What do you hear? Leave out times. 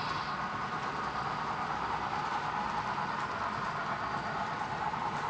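Model train cars rolling along the layout track: a steady whirring rattle.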